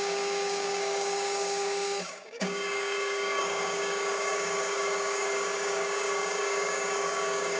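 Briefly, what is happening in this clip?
Metal lathe running steadily with a constant high hum while a parting tool cuts the small cam lobe off the bar stock.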